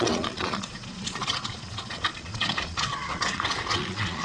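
Wooden spatula stirring thick kheer in a steel pot, giving light, irregular scrapes and taps against the metal.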